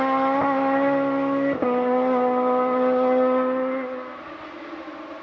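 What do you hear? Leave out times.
Peugeot 306 Maxi kit car's naturally aspirated four-cylinder engine running flat out at high revs, its pitch climbing and stepping through a series of quick gear changes as the car passes at speed.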